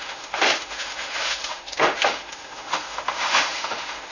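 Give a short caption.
Cardboard box and plastic packaging being handled while accessories are taken out: rustling and crinkling of plastic bags, with several sharp knocks and clatters from a hard plastic stand.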